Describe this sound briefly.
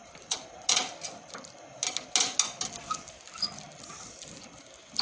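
Irregular sharp clicks, taps and scrapes of hand work on house wiring: a screwdriver and wires being worked at a plastic junction box.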